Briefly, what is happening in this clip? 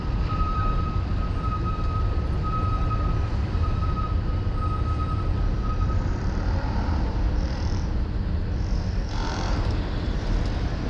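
Wind rumbling on a moving camera's microphone while riding along a paved path.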